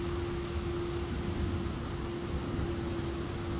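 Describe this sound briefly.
Distant jet aircraft engine noise: a steady rush with a constant mid-pitched hum running through it.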